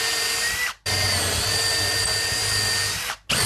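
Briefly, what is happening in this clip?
Power drill boring holes into a wooden corner block, running with a steady high whine.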